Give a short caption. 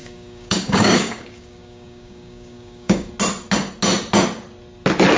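Sharp metal taps and clicks of a small tool against a Delco 37MT starter's lever housing, pushing a part down until it sits recessed.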